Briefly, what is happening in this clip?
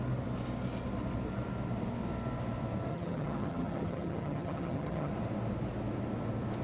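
Keihan limited express electric train running at speed, heard from the driver's cab: a steady rolling rumble with a faint steady whine and scattered light clicks from the wheels on the rails.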